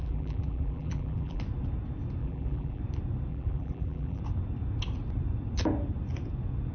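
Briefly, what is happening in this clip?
Scissors cutting a strip of duct tape in half: scattered small snips and clicks.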